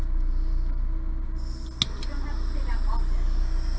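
A steady low electrical hum with one sharp click about halfway through, and a thin high whine setting in just before the click; brief murmured speech follows.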